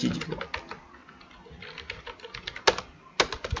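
Typing on a computer keyboard: scattered key clicks, one sharp keystroke a little before three seconds in, then a quick run of keys just after.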